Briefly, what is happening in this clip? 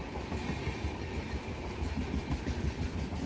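Train passing close by, its coaches rumbling and wheels clattering over the rail joints.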